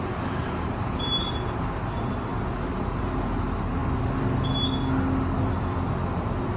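Otis glass traction elevator cab travelling, a steady low hum and ride rumble, with a short high beep about a second in and again about four and a half seconds in.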